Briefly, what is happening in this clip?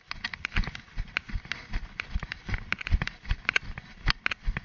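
Running footsteps on rough forest ground, heard close up through a chest-mounted camera: a quick, even run of thuds, with sharp crackles of twigs and dry grass underfoot.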